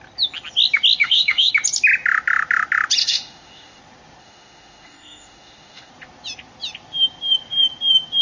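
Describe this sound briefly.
A songbird singing loud phrases of rapidly repeated notes.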